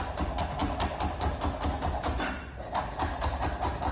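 Kitchen knife chopping kale, stems included, finely on a cutting board: quick even strokes at about four a second, with a short break a little past the middle before the chopping resumes.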